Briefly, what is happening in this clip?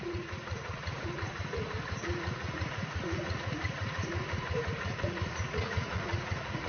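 Single-cylinder diesel engine of a two-wheel hand tractor running steadily, its firing strokes coming as evenly spaced pulses.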